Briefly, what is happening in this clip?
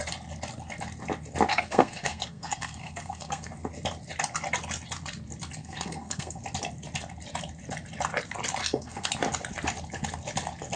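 A dog eating soft rice and chickpeas from a bowl.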